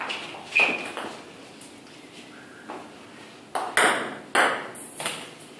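Table tennis balls clicking sharply off a paddle and the table during serve practice: a string of irregular single clicks, the loudest about three and a half seconds in.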